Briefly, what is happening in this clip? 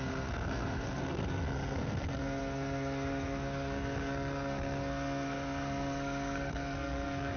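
Yamaha RX100's single-cylinder two-stroke engine running under steady throttle, its note climbing slowly and evenly as the motorcycle gains speed.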